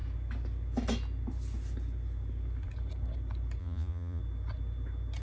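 A steady low hum, with faint rustling and a few light clicks as a person gets up from her seat.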